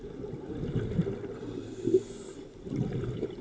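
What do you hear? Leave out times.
Scuba regulator breathing heard underwater.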